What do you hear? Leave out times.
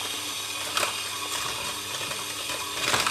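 Handheld electric mixer running steadily, its beaters whisking eggs and sugar in a bowl.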